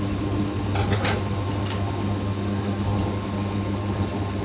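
Kitchenware being handled: a few short clinks and knocks, scattered over a few seconds, over a steady low hum.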